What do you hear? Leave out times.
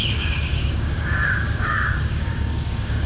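Outdoor woodland ambience.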